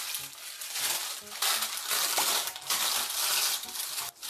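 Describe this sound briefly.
Sheet of parchment (cooking) paper being crumpled and pressed by hand into a glass heatproof dish to line it.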